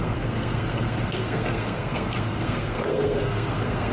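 A few light metallic clicks from a steel slide-top roll cart being handled, with a sharper knock about three seconds in, over a steady background hum.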